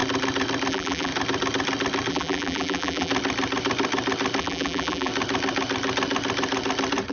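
1954 Singer 99K electric sewing machine running at steady speed, its needle clattering rapidly and evenly over a steady motor hum as it stitches through layered denim. It stops abruptly near the end.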